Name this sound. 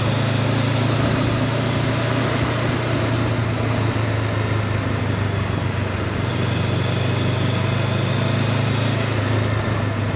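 motorcycle engine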